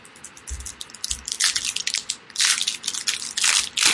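Foil wrapper of a Topps Chrome baseball card pack crinkling and crunching in a run of irregular crackles as hands work it, loudest in the second half.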